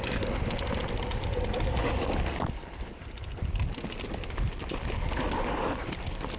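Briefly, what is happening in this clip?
Yeti SB6 mountain bike descending a dirt trail: wind rumble on the chest-mounted microphone and tyres rolling over dirt and rocks.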